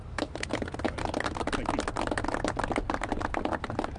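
Applause from a small group of people: many separate hand claps, thickening about a second in.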